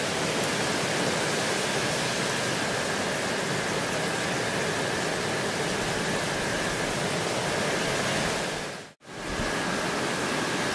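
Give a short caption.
Steady rainfall, an even dense hiss, with a faint steady high tone underneath.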